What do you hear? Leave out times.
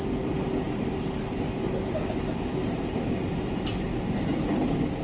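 Cabin running noise of a JR Central 313 series electric train travelling at speed: a steady rumble of wheels on rail with a faint steady hum and a few light clicks.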